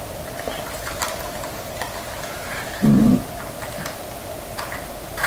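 Near-quiet room with a faint steady hum and a few faint, scattered clicks of a small plastic drone being handled. A brief low voice sound comes about two and a half seconds in.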